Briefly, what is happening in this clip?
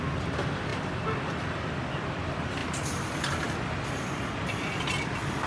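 Steady, loud street traffic noise: a continuous rumble of passing road vehicles, with indistinct voices mixed in.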